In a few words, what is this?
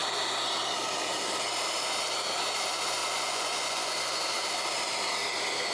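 vacuum cleaner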